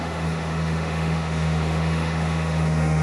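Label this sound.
tractor engine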